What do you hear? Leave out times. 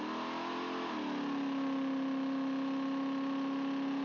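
A rear-wheel-drive coupe doing a burnout.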